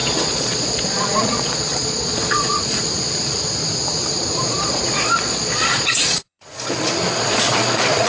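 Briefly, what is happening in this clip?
A steady high insect chorus holding two even tones.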